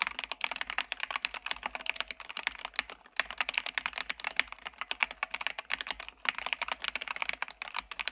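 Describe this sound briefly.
Fast, continuous typing on a DrunkDeer A75, a 75% plastic keyboard with magnetic switches.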